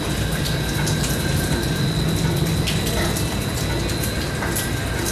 soundscapes of the rainy season in Lusaka...